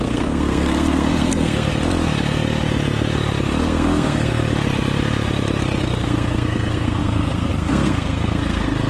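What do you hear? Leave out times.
2023 Husqvarna FX350's single-cylinder four-stroke engine running as the dirt bike is ridden, its note rising and falling with the throttle, with a couple of brief dips.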